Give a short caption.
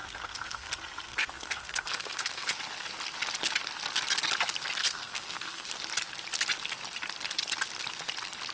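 Eggs frying in hot oil in a pan: a steady sizzle crowded with sharp crackling pops and spits.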